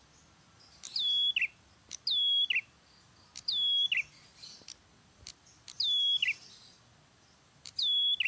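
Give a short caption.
Ashy tailorbird (prenjak kepala merah / cemplik) calling over and over.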